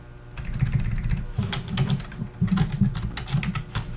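Typing on a computer keyboard: keys clicking in short, irregular runs as a line of text is retyped. The clicks are sparse at first and come more often after about half a second.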